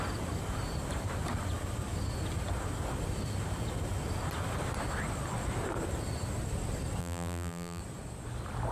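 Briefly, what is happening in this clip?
Rustling of tall grass and footsteps as someone walks through it, over insects chirping in short, regular high notes with a steady high whine behind them. A low wind rumble on the microphone runs underneath.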